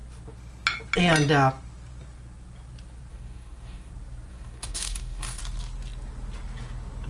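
An eating utensil clinking against a dish: a few quick light clinks about five seconds in.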